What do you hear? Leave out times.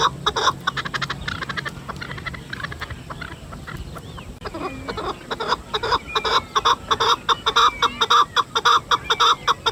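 Chukar partridge calling: long runs of rapid, repeated 'chuk-chuk' notes that build up and grow louder.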